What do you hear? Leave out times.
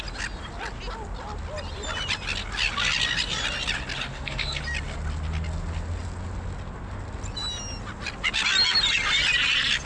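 A flock of gulls calling and squabbling as they are fed.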